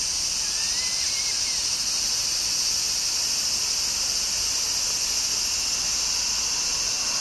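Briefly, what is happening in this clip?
Steady high-pitched insect chorus.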